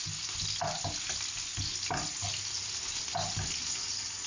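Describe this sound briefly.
Sliced onions sizzling steadily in hot oil in a frying pan, with a few short sharp knocks and scrapes as a wooden spoon stirs them against the pan.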